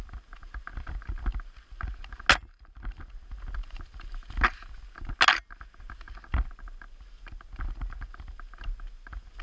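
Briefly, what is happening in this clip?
Mountain bike rattling and clattering over rough forest singletrack, picked up by a handlebar-mounted GoPro Hero 3 in its housing: a dense, uneven stream of knocks over a low rumble.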